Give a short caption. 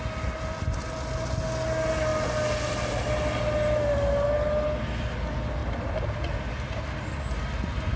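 Water-cooled brushless electric motor of a radio-controlled speed boat, run on a 3S battery, whining steadily at speed over the hiss of its spray.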